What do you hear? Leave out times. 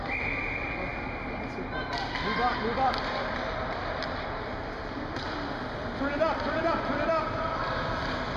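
Ice hockey game sounds in an echoing ice arena: sticks and puck clacking on the ice and boards.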